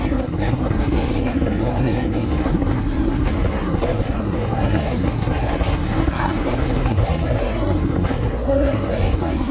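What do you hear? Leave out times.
Sport motorcycle engine running at a steady cruise with wind rushing over the microphone.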